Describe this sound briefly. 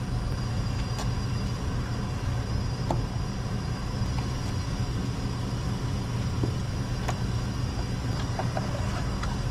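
Steady low machine drone, with a few light clicks and taps as the old power supply unit is handled and its mounting screws are worked on.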